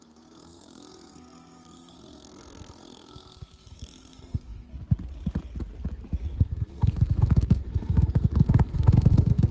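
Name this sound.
bicycle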